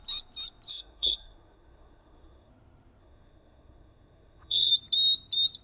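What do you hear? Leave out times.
A hedgehog crying.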